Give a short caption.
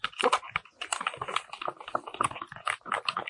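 Teaspoon whisking a thick sour-cream sauce in a plastic cup: quick, irregular clicks and scrapes of the spoon against the cup.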